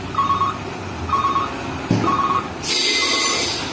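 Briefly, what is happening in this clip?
Heavy diesel dump trucks idling and creeping forward in a slow line, a steady engine rumble.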